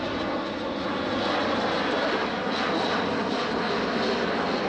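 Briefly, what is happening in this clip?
An Airbus A400M Atlas flying past, its four turboprop engines and eight-bladed propellers running loud and steady.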